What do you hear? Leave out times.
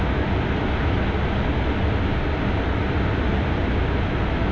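Steady rushing cockpit noise of an Embraer Phenom 300 business jet climbing in flight: airflow over the cockpit with a low engine hum beneath it, unchanging throughout.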